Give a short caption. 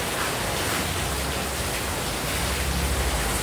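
Heavy rain falling steadily, with water pouring off the roof edge and splashing onto the tiled courtyard floor.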